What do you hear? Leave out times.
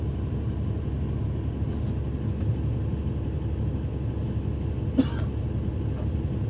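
Cummins ISL9 diesel engine of a 2012 NABI 40-ft transit bus, heard from on board, running with a steady low drone.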